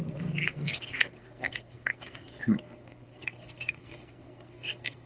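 Cat licking and eating a lickable treat squeezed from a hand-held tube: small, scattered wet clicks and smacks of its tongue and mouth, with one short low sound nearly three seconds in.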